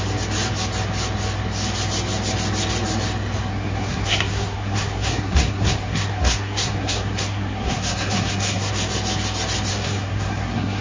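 Paper towel wrapped around a fingertip rubbing quickly back and forth over oil pastel on paper, a light scratchy scrubbing of many short strokes, smoothing and blending the pastel colour.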